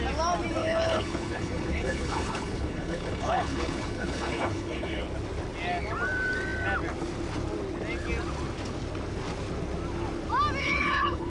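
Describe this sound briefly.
Indistinct voices talking now and then over the steady low hum of a motorboat engine, with wind and water noise.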